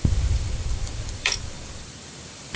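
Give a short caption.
A few scattered sharp clicks and soft low bumps from small objects being handled, over quiet room tone.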